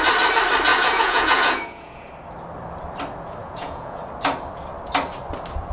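Rebuilt VW 1835cc air-cooled flat-four turning over steadily on its starter without catching, stopping about one and a half seconds in; the engine has no spark yet. A few sharp clicks follow.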